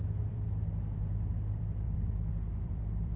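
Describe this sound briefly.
Excursion boat's engine running steadily with a low drone at a fixed pitch, heard from on board.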